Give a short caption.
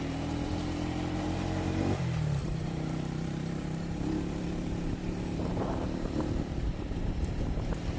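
Small motorcycle engine running under way on a rough dirt road.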